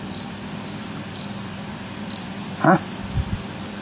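A pause in a man's talk with only faint background hiss, broken about three seconds in by one short spoken 'ha' from the man.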